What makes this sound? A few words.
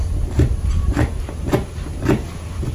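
scissors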